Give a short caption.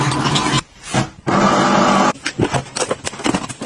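Household handling sounds: sharp plastic clicks and knocks, with a small machine running in two short spells of steady hum.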